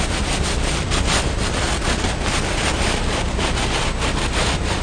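Snow saw drawn along the buried surface hoar layer at the base of an isolated snow column in a propagation saw test: short repeated scraping strokes, a few a second.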